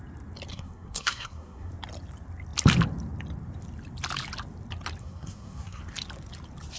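Aigle rubber wellington boots wading through shallow water over grass: irregular splashing, sloshing steps, the loudest about two and a half seconds in.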